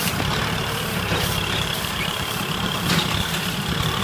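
Farm tractor's diesel engine running steadily under load as it hauls a loaded trailer through mud, with a few faint clatters.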